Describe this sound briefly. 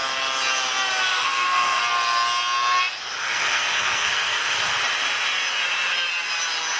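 Corded electric power tool cutting into a wooden post.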